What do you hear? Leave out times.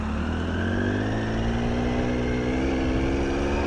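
Adventure motorcycle engine under way.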